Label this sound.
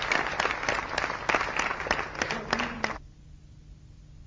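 applause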